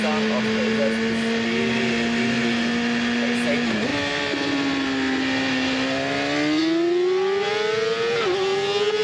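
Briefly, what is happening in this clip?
BMW S1000RR's 999 cc inline-four with an Akrapovič exhaust, revved several times at a standstill, the pitch sweeping up and down.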